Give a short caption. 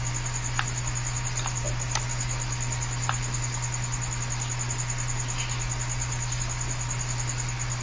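Steady low electrical hum with a high, fast-pulsing whine over it, constant throughout. A few faint short clicks are scattered through it.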